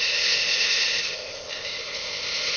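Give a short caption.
A small motorised tool grinding acrylic: a rasping hiss over a steady motor hum.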